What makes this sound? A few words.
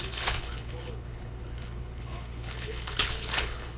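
foil wrapper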